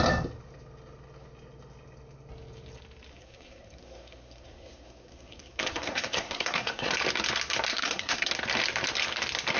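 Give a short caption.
Food frying in a pan: bursts of sizzling and crackling.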